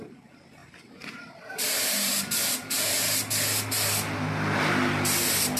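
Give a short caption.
Compressed-air spray gun spraying finish coat.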